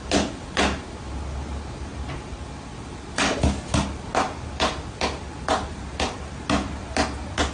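A series of sharp snaps: three about half a second apart, then after a pause of about two seconds a steady run of roughly two a second.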